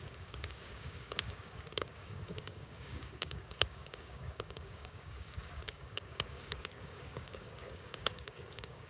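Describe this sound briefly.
Wood fire crackling in a small OneTigris folding camp stove.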